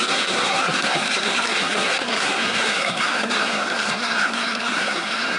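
Vitamix blender motor running steadily, chopping whole hazelnuts for a hazelnut spread, with many small clicks of nut pieces hitting the jar as a tamper pushes them down into the blade.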